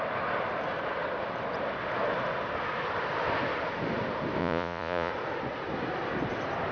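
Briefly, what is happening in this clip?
Jet engine noise of a Boeing 787-9 on landing approach with its gear down, from its General Electric GEnx-1B turbofans and the air rushing past.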